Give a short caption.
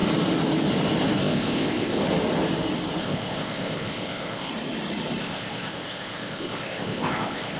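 Steady hiss of steam from a standing steam locomotive, an LNER A1 Pacific.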